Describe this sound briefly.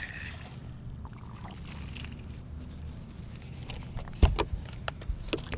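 Low steady rumble.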